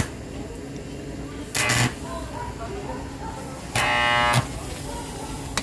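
Stick-welding arc crackling in short bursts as a steel patch plate is tack-welded onto a broken wheelbarrow wheel's hub. There are four brief tacks; the longest, about four seconds in, carries a buzzing tone.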